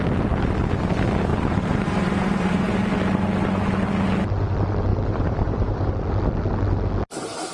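Quadcopter drone's propeller hum with wind rushing over its microphone, steady and loud. About two-thirds of the way through the hum drops to a lower pitch, and it cuts off abruptly just before the end.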